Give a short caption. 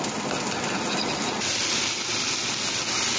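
Chicken breasts sizzling as they pan-sear in a hot nonstick skillet, a steady frying hiss with a few light clicks.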